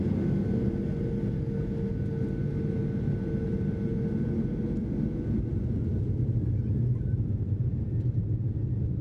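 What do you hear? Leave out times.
Cabin noise of a Boeing 737-800 rolling on the ground with its jet engines running: a steady low rumble.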